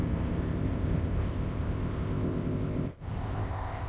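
Steady low rumble of a motor vehicle on the road, broken off for an instant about three seconds in.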